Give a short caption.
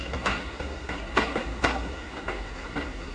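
A Musashino Line 205 series electric train rolling past, its wheels clicking over rail joints in repeated clusters of two to four sharp clicks.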